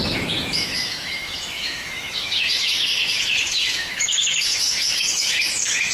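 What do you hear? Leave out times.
Many birds chirping and singing together in a dense chorus of short calls.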